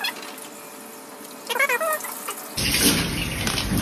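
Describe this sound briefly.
A few faint high-pitched squeaks.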